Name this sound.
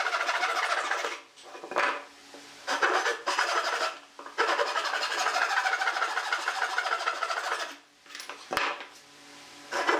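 hand saw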